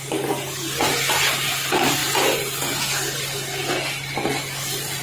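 Bone-in chicken pieces sizzling in a little hot mustard oil in a kadhai over a high gas flame, stirred and turned with a wooden spatula that scrapes the pan in irregular strokes.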